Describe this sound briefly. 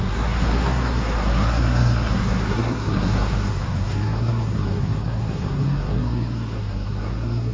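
Off-road 4x4's engine running at low revs while it crawls over rocks.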